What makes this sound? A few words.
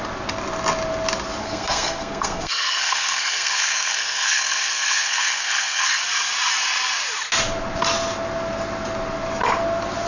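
potato peeler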